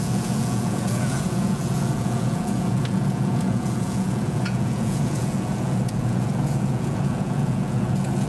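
Thick New York strip steaks sizzling on a hot grill grate, a steady crackling hiss over a steady low hum. Two light clicks from metal tongs come about two and a half and four and a half seconds in, as the steaks are turned.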